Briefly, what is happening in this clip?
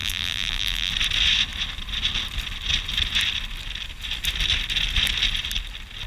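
Storm wind gusting on the microphone with a low rumble, over a steady rushing hiss of torrential rain and water, scattered with sharp ticks.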